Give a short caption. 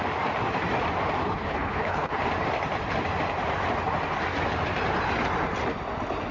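A WAP-7 electric locomotive sounds a long steady horn as it approaches at speed.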